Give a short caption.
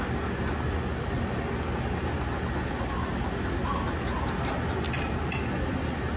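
Grooming shears snipping repeatedly through a dog's head and beard hair, small quick ticks in runs, over a steady background hum.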